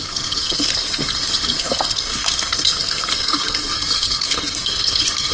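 Water trickling steadily through a rice paddy that is being drained, a continuous hiss dotted with many small ticks.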